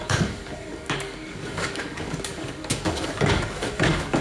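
Plastic door-panel retaining clips popping loose and trim creaking as the interior door panel is pulled away from the door: a scattered series of sharp clicks and knocks, the loudest ones near the end.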